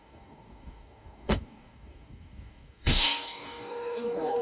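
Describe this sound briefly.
A single rifle shot from a Ruger Precision Rifle in 300 PRC.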